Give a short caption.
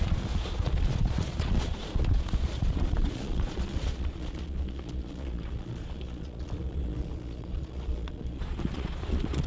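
Footsteps of a person walking in rubber boots through grass and along a dirt track, an irregular run of soft steps with gear and clothing rustling.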